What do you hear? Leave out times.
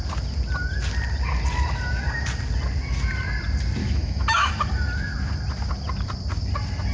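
Chickens clucking and calling, with six short, sharp, loud calls spread through and softer wavering calls between them, over a steady low hum.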